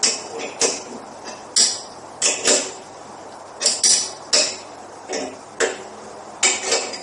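Irregular sharp clicks and metallic ticks, about fourteen in all and sometimes in quick pairs, as the fasteners on a lawn mower's handle are tightened by hand.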